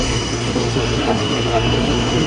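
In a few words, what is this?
vacuum cleaner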